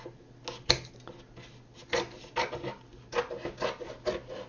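Scissors snipping through wet cotton watercolour paper, trimming the surplus edge while it is still soft. One sharp snip about a second in, then a run of quick snips, about three a second, from about two seconds on.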